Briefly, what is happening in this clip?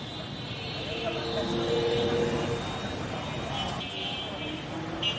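Busy town street ambience.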